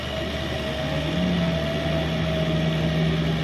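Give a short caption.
Kubota L5018 tractor's diesel engine running as it pulls a rotary cultivator through a rice field, with a steady whine over the engine note.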